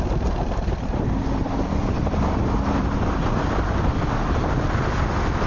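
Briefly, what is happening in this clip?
Motorcycle engine running under way, with wind rushing over the microphone.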